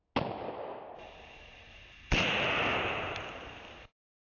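Two .223 rifle shots about two seconds apart, the second louder. Each is a sharp crack followed by a long fading echo, and the sound cuts off abruptly.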